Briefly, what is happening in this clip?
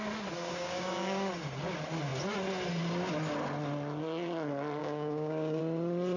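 Rally cars at full throttle on a gravel stage, one after another. The engine note climbs and drops again and again as they shift through the gears, with sudden jumps where one passing car gives way to the next.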